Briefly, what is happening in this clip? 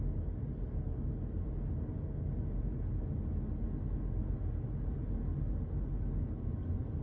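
A car driving along at a steady speed: a steady low rumble of road and engine noise.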